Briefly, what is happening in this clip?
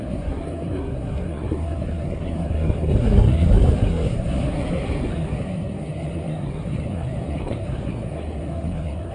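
Airflow rushing over the camera microphone of a paraglider in flight.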